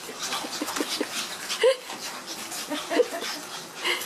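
Puppies at play giving a few short, high squeaking yips and whimpers, one rising in pitch near the middle, among small clicks and scuffles.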